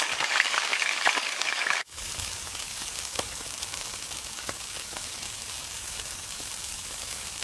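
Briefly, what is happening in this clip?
Food frying in hot oil in a wok: a loud, dense sizzle full of crackling pops.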